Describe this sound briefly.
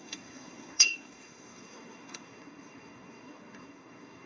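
Small glass beakers clinking against each other and the bench as they are handled.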